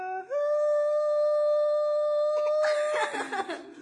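A voice sings one long held note off-camera, stepping up to a higher pitch about half a second in and holding it steady for over two seconds. Near the end the baby breaks into a cry.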